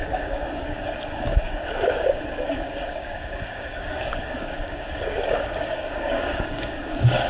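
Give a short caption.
Underwater sound in a swimming pool: a steady hum with gurgling and scattered sharp clicks and knocks.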